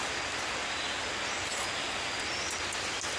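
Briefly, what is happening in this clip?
Footsteps on a dirt forest trail: a few light, scattered taps and clicks over a steady outdoor hiss.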